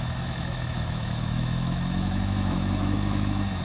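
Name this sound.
vehicle engine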